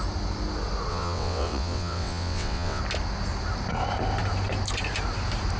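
Outdoor backyard ambience: a steady low hum, with a few faint clicks and a short bird call about four seconds in.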